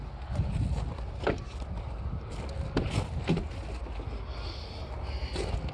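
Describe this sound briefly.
A few sharp clicks and knocks from a car's outside door handle and latch as a rear door of a junked Cadillac hearse is worked open, over a low steady rumble.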